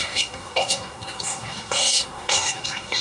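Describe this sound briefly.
Stainless steel food bowls clinking and clattering irregularly as a group of cats feeds from them. Some of the sharper knocks leave a short metallic ring.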